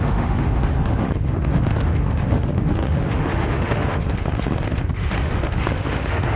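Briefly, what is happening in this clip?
Harley-Davidson Road Glide's V-twin engine running steadily at road speed, mixed with heavy wind rushing and buffeting over the microphone.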